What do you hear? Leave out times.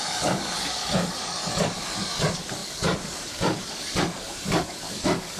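GWR steam locomotive working away.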